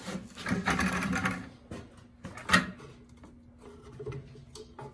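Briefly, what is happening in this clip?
Hands handling the plastic and metal parts on top of an oil burner's ignition transformer and control box.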